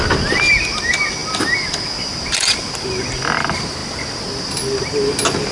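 Steady high-pitched insect chorus of crickets or cicadas, with a few faint short rising bird chirps in the first couple of seconds and a single sharp click about two and a half seconds in.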